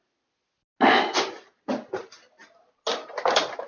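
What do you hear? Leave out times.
A red cloth duster wiping a whiteboard: a series of short, irregular rubbing strokes with brief pauses between them.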